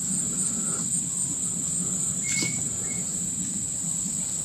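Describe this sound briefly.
Insects chirring in a steady high-pitched drone.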